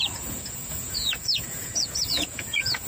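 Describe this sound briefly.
Half-grown chicks peeping: many short, high-pitched chirps, faint and irregular, from several birds at once.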